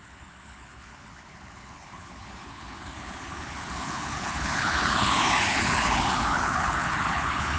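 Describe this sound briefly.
Road traffic: two vehicles drive past on the road, each swelling up and fading away.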